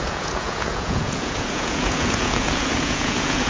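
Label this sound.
rain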